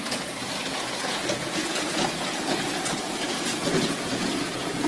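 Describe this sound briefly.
Model steam locomotive pulling a rake of passenger coaches along model railway track, running with a steady rumble from its wheels and scattered small clicks over the rail.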